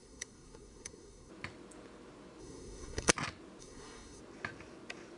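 A few sharp, scattered clicks in a quiet room, the loudest a quick cluster about three seconds in.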